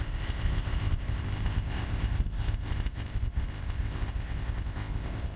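Tractor engine running steadily under load as it pulls a mounted plough, a constant low rumble.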